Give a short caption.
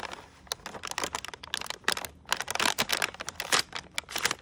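Clear plastic blister packaging crinkling and crackling with many sharp snaps as it is pulled open and torn away from its cardboard backing.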